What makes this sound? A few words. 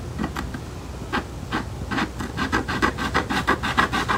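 marker on wood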